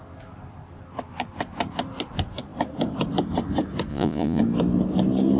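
Motor vehicle engine passing: rapid even ticks, about five a second, start a little over half a second in, and a rising hum joins them and grows louder toward the end.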